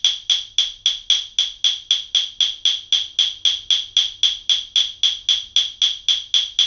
Sound effects > Other
Glass applause 6
applause, cling, clinging, FR-AV2, glass, individual, indoor, NT5, person, Rode, single, solo-crowd, stemware, Tascam, wine-glass, XY